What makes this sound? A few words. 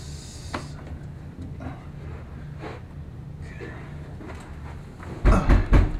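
sofa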